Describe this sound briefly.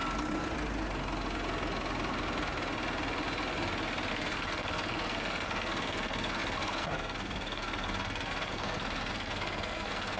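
1997 JCB 217 backhoe loader's diesel engine running steadily.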